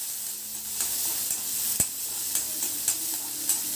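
Freshly added chopped onions sizzling in hot oil in a wok while a metal spatula stirs them. A steady hiss runs under irregular clicks and scrapes of the spatula on the pan, the sharpest about two seconds in.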